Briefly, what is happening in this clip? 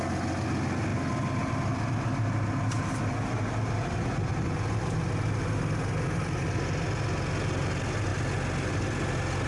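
Case MX285 Magnum tractor's six-cylinder diesel engine running steadily, heard from inside the cab.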